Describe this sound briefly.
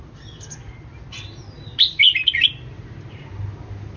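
A caged songbird, a red-whiskered bulbul, calling.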